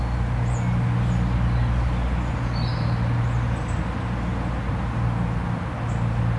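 Outdoor ambience: a steady low hum with a few short, high bird chirps scattered over it.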